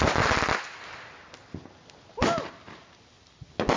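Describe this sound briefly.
Consumer ground firework firing: dense, rapid crackling mixed with a string of short whistles, one after another.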